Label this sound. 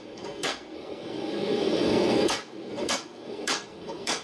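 hammer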